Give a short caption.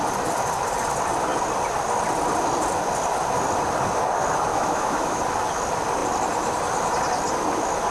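Steady, high-pitched insect trill, an unbroken chorus of calling insects, over soft background hiss.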